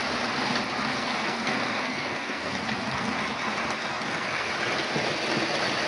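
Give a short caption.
Model train running on the layout's track: a steady, continuous rattle of wheels on the rails and motor noise, with no breaks.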